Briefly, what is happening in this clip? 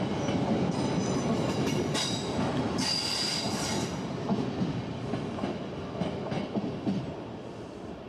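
Electric passenger train passing close by on the platform track, its wheels rolling and clattering on the rails.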